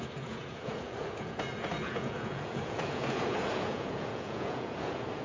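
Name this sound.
freight train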